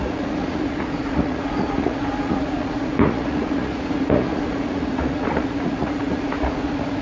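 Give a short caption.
Distant aerial fireworks shells bursting.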